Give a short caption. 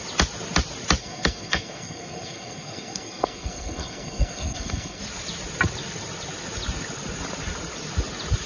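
Hammer nailing thin wooden poles together.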